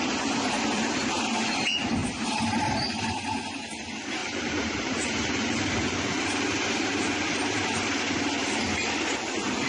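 Loud, steady mechanical rumble of a heavy vehicle running, with a low hum underneath; it cuts off abruptly at the end.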